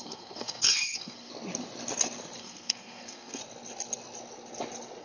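A short, loud high-pitched squeak about half a second in, then soft, scattered crunching of footsteps in snow.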